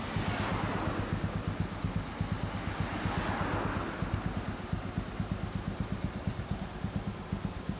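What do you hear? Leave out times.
MZ 250 single-cylinder racing motorcycle with a White House exhaust idling, a fast, even exhaust beat.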